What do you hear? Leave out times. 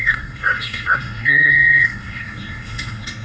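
Cockatiel singing: a continuous warbling run of short whistled notes, broken often by sharper, louder chirps.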